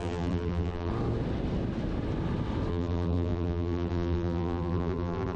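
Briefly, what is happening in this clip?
Kawasaki Ninja ZX-10R's inline-four engine running under way, its note rising and dipping gently several times with the throttle, under heavy wind rush on the microphone.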